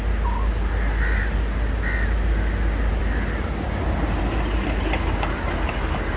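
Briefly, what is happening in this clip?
Crows cawing several times over the steady low rumble of an approaching EMD G12 diesel locomotive, still some way off.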